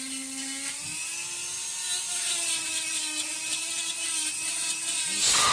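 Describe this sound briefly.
Flex-shaft rotary carving tool cutting into wood: a steady high whine that repeatedly drops in pitch as the bit bears into the wood and climbs back as it eases off.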